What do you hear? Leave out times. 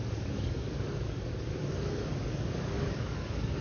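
Steady low rumble of a motorbike ride through city traffic: engine and road noise running evenly without a break.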